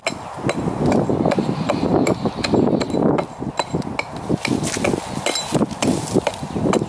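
Hatchet blade striking a small tree trunk again and again, chopping it down, about two to three blows a second, starting about half a second in.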